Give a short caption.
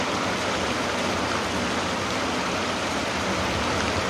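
Steady rain falling, an even, unbroken hiss of drops.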